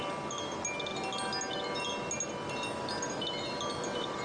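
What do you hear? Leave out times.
Two Koshi chimes, bamboo tubes with tuned metal rods inside, swung by hand so their clappers strike the rods again and again, making a continuous wash of overlapping ringing notes at many pitches. A steady rushing noise lies beneath the notes.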